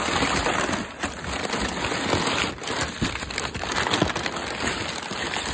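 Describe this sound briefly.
Brown kraft packing paper crumpling and rustling as hands dig through it.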